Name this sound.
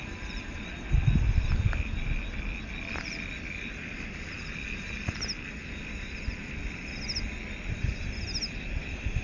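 crickets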